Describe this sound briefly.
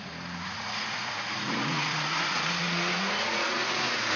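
An off-road buggy's engine is revved hard, its pitch climbing and dropping several times, as the wheels spin in deep mud.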